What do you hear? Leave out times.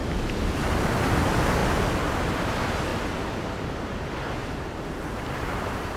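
Ocean surf breaking over rocks.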